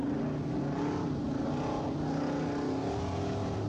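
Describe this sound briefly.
Engine of a lifted mud-bogging pickup on oversized tires, revving up and down as it churns through deep mud and water.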